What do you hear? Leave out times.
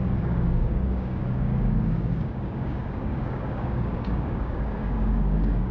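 City street traffic: a steady low rumble of vehicles running by, with a few faint ticks.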